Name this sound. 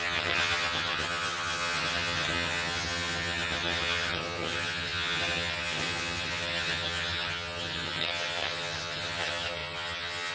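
vacuum cleaner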